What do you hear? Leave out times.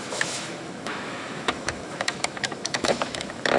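Scattered, irregular clicks and taps in a small room.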